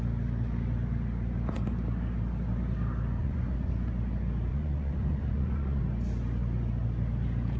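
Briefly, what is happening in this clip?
Eurofan ceiling-mounted bathroom exhaust fan running with a steady low hum and the rush of moving air.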